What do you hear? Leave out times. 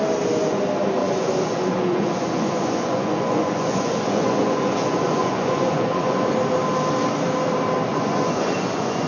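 Kintetsu 9820 series electric train running, heard inside the car.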